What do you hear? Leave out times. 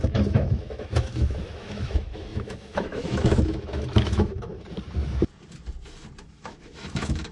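Irregular knocks, bumps and rubbing from handling and fitting a refrigeration unit in a cramped boat icebox and cockpit locker.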